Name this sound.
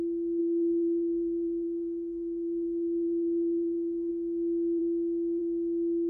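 singing bowl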